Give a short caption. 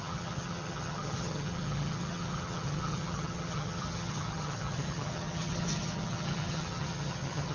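Scania CN270UB city bus driving, heard from inside the passenger cabin: a low engine and drivetrain rumble that swells and eases as the bus pulls along.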